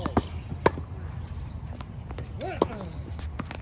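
Tennis ball struck back and forth in a rally: two quick knocks near the start, the second a close racket hit and the loudest sound, then a return hit about three seconds in, with short vocal sounds from the players.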